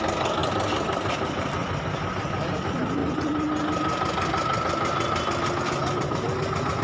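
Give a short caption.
A vehicle engine idling close by: a steady rumble with a fast, even clatter and no change in speed.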